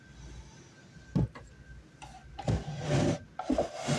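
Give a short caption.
A wooden dresser drawer and its contents being handled.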